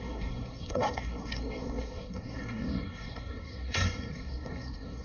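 Metal ladle knocking against an aluminium cooking pot: a light click about a second in, then a louder metallic knock with a short ring about four seconds in.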